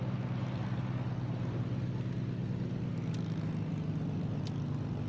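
Rolls-Royce Merlin piston engines of Spitfire and Hurricane fighters running on the ground with propellers turning: a loud, steady low drone whose pitch shifts slightly about halfway through.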